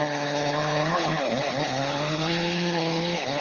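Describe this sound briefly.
Stihl MS381 two-stroke chainsaw at full throttle cutting through a large rain-tree (trembesi) log. The engine note sags and recovers over and over as the chain bites into the wood.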